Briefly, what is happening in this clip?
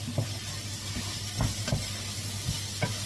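Bacon, carrots, onion and garlic sizzling in a pot while being stirred with a wooden spatula, with frequent irregular knocks and scrapes of the spatula against the pot.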